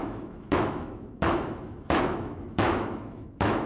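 A hammer striking a bent sheet-metal wall panel: six steady blows a little under a second apart, each ringing out and dying away. The dented panel is being knocked back out to close a gap in the wall.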